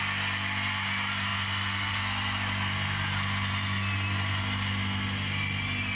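Steady low mechanical drone with a hiss above it, like an engine running, unchanged throughout.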